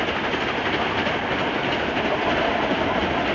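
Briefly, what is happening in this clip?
Steam locomotive hauling a train past, its exhaust beats and the wagons' wheels clattering over the rail joints in a steady, rapid rhythm.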